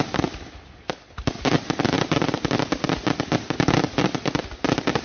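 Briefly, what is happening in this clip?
Daytime aerial fireworks bursting in dense rapid volleys of bangs and pops.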